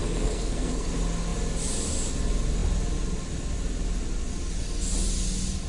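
Tobu Railway electric commuter train running past and away on snowy track: a steady rumble of wheels and motors. Two short bursts of hiss cut through, about one and a half seconds in and near the end.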